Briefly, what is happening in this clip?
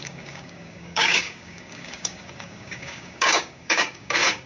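Metal pot and utensil clinking and clattering as cooked shrimp and corn on the cob are tossed and stirred in sauce. The sharp clinks come at irregular moments, some in quick runs.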